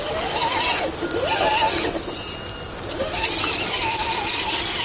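Electric motor and gears of an RC scale crawler whining in bursts as it climbs a muddy slope, the pitch wavering up and down with the throttle. There are three bursts: one about half a second in, one around a second and a half, and a longer one from about three seconds in.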